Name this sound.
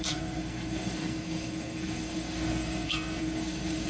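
stir-fry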